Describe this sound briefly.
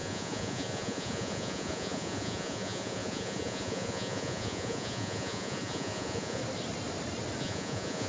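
Chitradhara waterfall in spate, muddy brown water pouring over stepped rock ledges: a steady, even rush of falling water.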